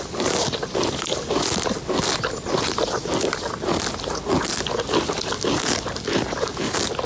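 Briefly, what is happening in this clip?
A pony tearing grass and chewing it close up.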